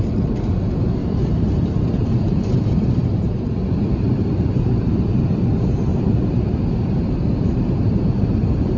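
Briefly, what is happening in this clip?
Steady cabin noise of an Airbus A350-900 at cruise: a constant low rush of airflow and engine drone with a low hum.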